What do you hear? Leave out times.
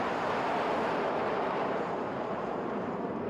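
Formation of nine BAE Hawk Mk 132 jet trainers flying past, each powered by a single Adour turbofan.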